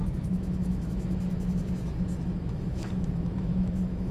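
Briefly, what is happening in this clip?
Pencil scratching and ticking on paper.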